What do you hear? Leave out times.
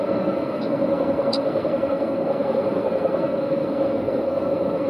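Steady drone of a car driving at highway speed, heard from inside the cabin: engine and tyre noise with a constant hum, and a few faint ticks.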